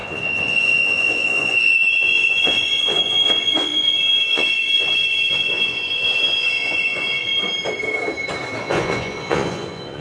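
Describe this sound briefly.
Freight cars, tank cars and a covered hopper, rolling slowly through a railroad hump yard.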